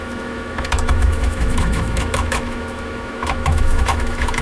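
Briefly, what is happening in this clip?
Screws being backed out of a laptop's plastic bottom cover with a screwdriver: scattered small clicks of the bit, screws and handling, over a low rumble that comes and goes.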